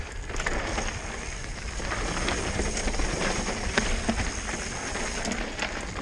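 Steady noise of movement over a rocky trail, scattered with small clicks and crunches of grit and stone.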